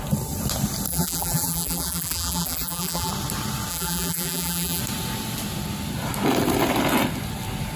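Fizzy pineapple soda crackling over ice in a glass, with many sharp clicks and cracks from the ice just after the pour. A short rushing noise follows near the end.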